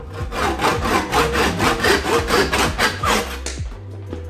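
Hand saw cutting through a wooden hammer handle to trim off its excess end, in quick even strokes of about three a second that stop a little over three and a half seconds in.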